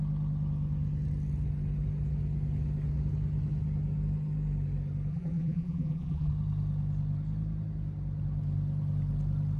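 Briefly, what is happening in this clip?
Lamborghini Huracán's V10 engine idling with a steady low drone as the car creeps along at walking pace.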